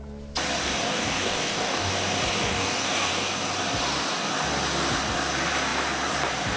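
Vacuum cleaner running steadily, its hose nozzle held against and drawn along the edges of a stack of trimmed paper notebooks; the suction noise starts about half a second in.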